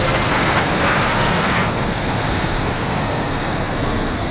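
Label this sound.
wind noise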